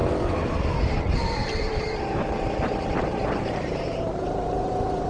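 Racing kart engine heard onboard at speed under a heavy rushing noise; its pitch eases off about half a second in, as off the throttle for a corner, and climbs again over the last second and a half as the kart accelerates.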